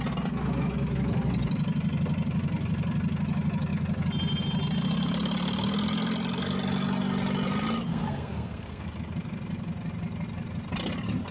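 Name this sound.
tractor engine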